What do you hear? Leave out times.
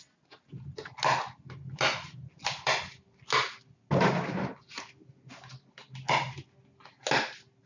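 Trading-card packaging and boxes being handled on a counter: an irregular series of short, sharp clicks, taps and crinkles, with a few brief pauses.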